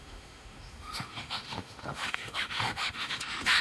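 A pug sniffing and snuffling at the ground right by the microphone: a quick, irregular run of short breathy puffs that starts about a second in.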